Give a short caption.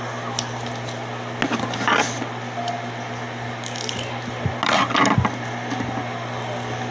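Paper, tape and scissors handled on a table: scattered rustles, snips and taps in a few short clusters, over a steady low hum.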